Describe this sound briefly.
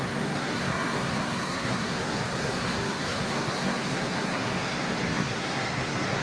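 Steady, even rushing noise of the outdoors, holding the same level throughout with no breaks, gusts or distinct events.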